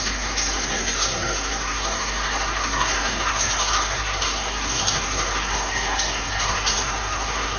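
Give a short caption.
Zetor 7745 tractor's diesel engine running steadily under load, pulling a three-furrow reversible plough through the soil, with a steady hiss and scattered faint clicks over it.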